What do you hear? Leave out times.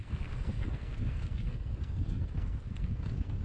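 Mountain bike descending fast over rough ground: heavy wind buffeting on the microphone with constant rattling and knocks from the bike.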